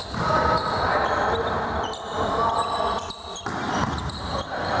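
Indoor volleyball play in a reverberant sports hall: several sharp hits of the ball amid a steady mix of voices.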